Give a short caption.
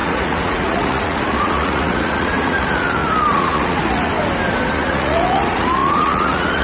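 Emergency vehicle siren in a slow wail.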